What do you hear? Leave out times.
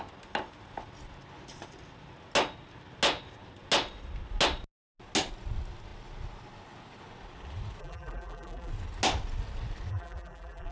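Blacksmith's hand hammer striking red-hot steel bar on a steel post anvil, each blow a sharp clang.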